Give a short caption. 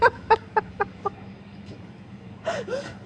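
A woman laughing hard. It opens with a loud shriek of laughter.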